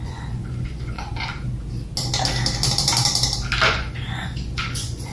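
Thin plastic water bottle being picked up and handled, crinkling in a dense run of crackles about halfway through, with a couple of sharper clicks after.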